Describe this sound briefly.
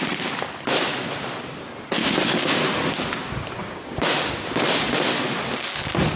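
Aerial fireworks bursting overhead.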